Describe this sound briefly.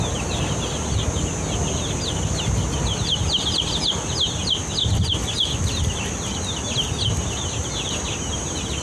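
Young chicks peeping continuously in rapid, high, short chirps over a steady high-pitched drone.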